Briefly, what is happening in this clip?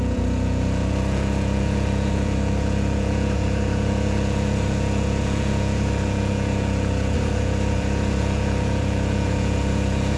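2008 Polaris Sportsman ATV fitted with tracks, its engine running hard under load as it is ridden.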